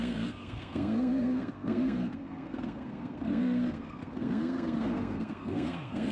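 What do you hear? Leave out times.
Dirt bike engine being ridden hard, revving up and down continuously.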